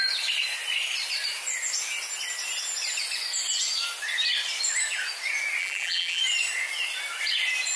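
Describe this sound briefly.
Birds chirping and calling in quick clusters of short notes, again and again, over a steady faint high hiss.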